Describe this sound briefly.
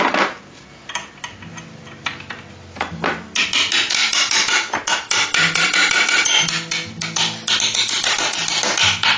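Ball-peen hammer striking iron rivets, peening them over to fasten the iron fitting on a wooden wagon brake block. There is a short run of quick, ringing taps.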